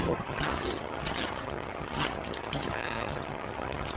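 Shallow, clear river running over a stony bed, a steady rushing hiss, with a few faint clicks of stones underfoot.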